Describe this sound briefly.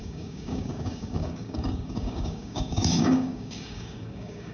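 Scissors cutting through a paper collar pattern, a run of small snips and scratches.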